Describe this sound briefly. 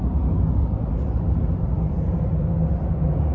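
Steady low rumble of road and tyre noise with engine hum, heard inside the cabin of a car driving along a motorway.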